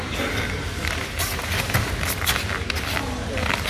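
Large-hall background of indistinct voices and a steady low hum, with scattered soft shuffles and taps of feet in foot protectors on a foam karate mat.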